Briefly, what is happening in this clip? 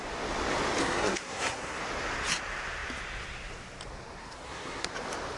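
Sea surf washing against a rocky shore.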